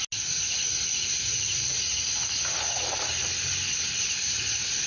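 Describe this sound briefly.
Steady chorus of night insects such as crickets, a high shrill trill.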